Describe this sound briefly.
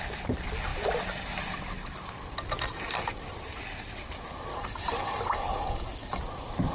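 Water sloshing around a kayak hull, with sharp knocks and clicks from a fishing rod and reel being handled aboard.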